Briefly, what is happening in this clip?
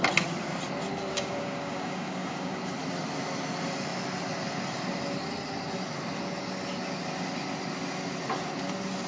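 Lorry-mounted timber crane running steadily on the truck's engine-driven hydraulics as its grab unloads logs, with several hard wooden knocks as logs are dropped and settle on the pile.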